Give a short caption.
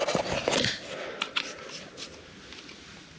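A run of knocks, clicks and rattles.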